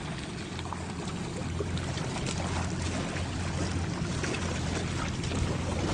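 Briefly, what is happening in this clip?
High-speed passenger ferry running past at speed: a steady low engine drone under the rushing wash of its hull, with wind gusting on the microphone.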